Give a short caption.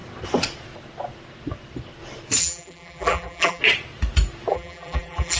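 Casino chips clicking as they are picked from stacks and set down on a craps table's felt layout: a scattered, irregular string of short, sharp clicks with quiet gaps between them.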